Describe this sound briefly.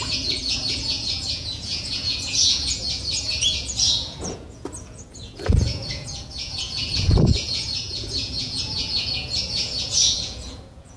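Sparrow nestlings begging for food.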